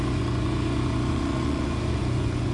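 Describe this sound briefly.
Dirt bike engine running at a steady, even pitch as the bike rolls along a trail.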